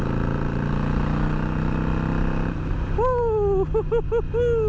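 Harley-Davidson Iron 883 Sportster's air-cooled 883 cc V-twin under throttle, accelerating to pass cars. About three seconds in the rider lets out a long, wavering 'woo!' over the engine.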